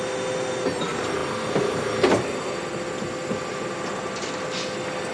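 Factory machinery running: a steady mechanical hum with a held tone, and a few clanks, the loudest a little over two seconds in.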